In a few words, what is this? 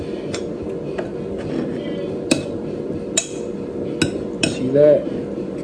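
dishes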